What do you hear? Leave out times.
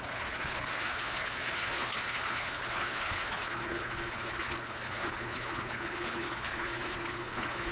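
Bale elevator running steadily, carrying small square hay bales up into a barn's hay mow, a continuous mechanical clatter.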